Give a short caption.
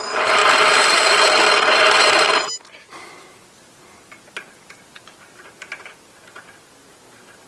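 Small metal lathe's motor and gear train whining steadily in four short runs that start and stop abruptly.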